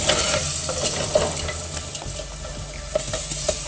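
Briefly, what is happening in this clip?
A wooden spoon stirring and scraping a thick tomato and chilli-powder masala as it sizzles in oil in a clay pot, with irregular scrapes and light knocks against the pot's sides over a steady low hum. This is the stage of frying the chilli powder until its raw smell goes.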